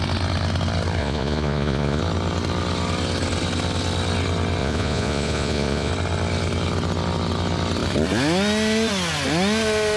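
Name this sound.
chainsaw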